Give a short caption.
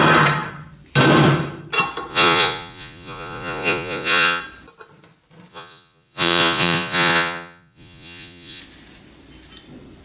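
Hammer blows on a chisel, a dozen or so sharp metallic strikes in two clusters, chipping casting scale out of a cast-iron bench-grinder wheel housing.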